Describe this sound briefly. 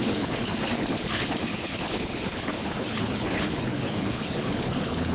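Maryland Midland diesel locomotives, including an EMD GP38-3, running as they pass close by on the track, with their engines and wheels on the rails making a steady loud din.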